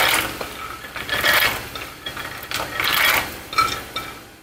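A metal cooking pot and utensil clattering in about four short bursts, with quiet stretches between, as the pot of boiling salted water with peanuts is handled.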